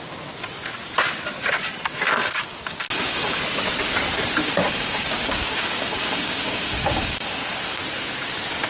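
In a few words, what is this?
insects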